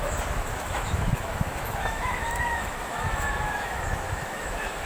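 One faint, long, drawn-out call from a distant animal, about two seconds in, over uneven low rumble on the microphone.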